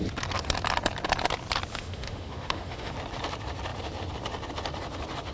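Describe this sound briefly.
A wooden spatula scrapes and taps in a cast-iron skillet of eggs and ground meat frying on a propane camp stove.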